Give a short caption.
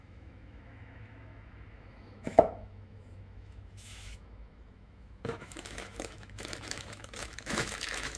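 Cardboard packaging being opened by hand: irregular bursts of tearing, scraping and rustling of cardboard and moulded pulp, with a few sharp knocks.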